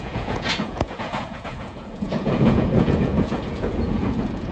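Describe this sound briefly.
Running sound inside a JR East 209 series 2100-subseries electric commuter car.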